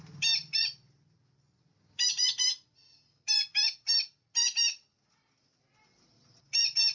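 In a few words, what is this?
parrot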